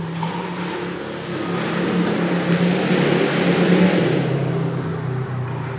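A motor vehicle's engine passing, growing louder to a peak about three to four seconds in, then fading as its pitch drops.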